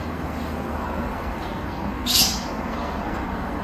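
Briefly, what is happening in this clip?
Birds calling.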